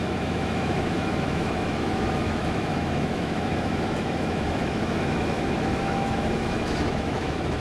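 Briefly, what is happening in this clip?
Cabin of a 2011 Orion VII hybrid transit bus: a steady drivetrain hum with a thin high whine.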